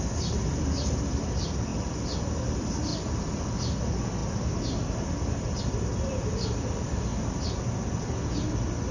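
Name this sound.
insect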